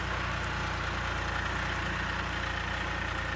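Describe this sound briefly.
John Deere 5310 tractor's three-cylinder diesel engine running steadily under load as it pulls a mouldboard plough through the soil.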